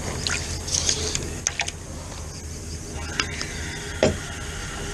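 Two short, sharp clicks about two and a half seconds apart over a steady low rumble.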